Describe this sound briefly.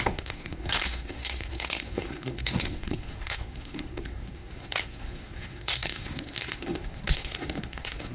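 Dyed gym chalk blocks being snapped and crumbled between the fingers: a run of dry, irregular crunches and crackles.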